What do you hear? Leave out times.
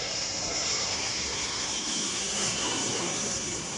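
Twin-engine jet airliner on landing approach passing low overhead.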